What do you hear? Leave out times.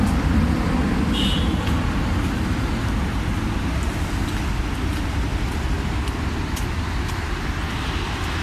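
Steady low rumble of road traffic, slowly getting quieter.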